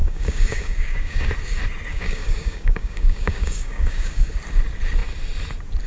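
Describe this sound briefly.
Wind buffeting the microphone in a steady low rumble, over the faint whir and scattered small clicks of a spinning reel being cranked to reel in a hooked queenfish.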